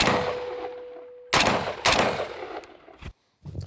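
Two shots from an AR-15 rifle fitted with a muzzle brake, about a second and a half apart, each with a long echo off the range. A faint steady ringing tone follows the first shot, and a few light clicks come near the end.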